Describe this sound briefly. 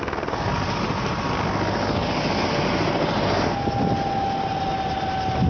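Helicopter running on the ground, its rotor and engine making a loud, steady noise.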